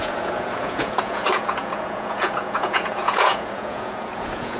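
Small hard objects clicking and clattering while someone looks for a small adjustment tool, with a handful of sharp knocks, the loudest about three and a half seconds in. A steady low hum runs underneath.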